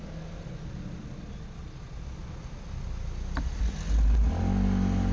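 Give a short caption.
Honda SH 125i scooter's single-cylinder four-stroke engine running on the move, under a heavy low rumble of wind on the mounted microphone.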